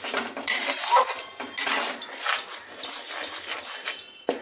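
Metal spatula scraping and stirring a thick spice paste with yogurt around a kadai, in a run of irregular strokes that fade near the end.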